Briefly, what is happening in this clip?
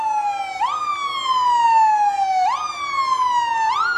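Sirens of passing fire department vehicles, overlapping.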